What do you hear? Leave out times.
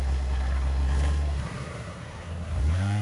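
Jeep Wrangler engine running at low revs as it crawls over a log on a dirt trail.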